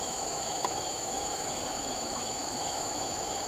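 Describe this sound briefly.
Steady, high-pitched drone of insects in the riverside grass.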